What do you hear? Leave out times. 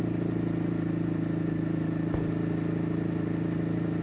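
2014 Ducati Hyperstrada's 821 cc L-twin engine running under way at steady revs, its note holding an even pitch.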